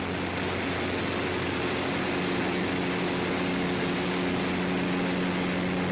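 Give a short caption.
Steady in-flight cabin noise of a small propeller airliner: a low engine and propeller hum with several steady tones above it, under a loud rush of airflow.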